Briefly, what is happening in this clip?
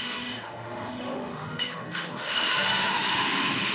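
A hand-held gouge cutting into a long log spinning on a wood lathe, making a continuous scraping, rasping sound over a low steady hum.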